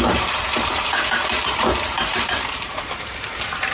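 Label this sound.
frying egg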